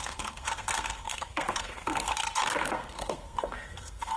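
Hard plastic Mrs. Potato Head parts clattering and clicking against each other as they are pulled out of the toy's hollow storage compartment. The clicks come in a quick, irregular run.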